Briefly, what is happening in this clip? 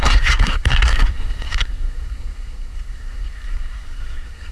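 Sea water sloshing and splashing against the side of a small boat, with knocks on the hull, as a large fish is brought to the surface and gaffed.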